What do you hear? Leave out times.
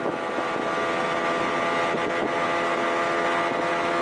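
1974 Mercury 20 hp two-stroke outboard motor running steadily under way, pushing the boat.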